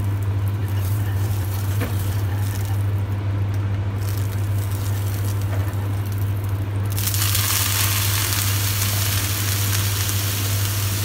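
Broccoli florets frying in melted butter in a hot nonstick wok. A steady sizzling hiss starts suddenly about six and a half seconds in as the florets hit the pan; before that there are only faint sounds of the butter melting.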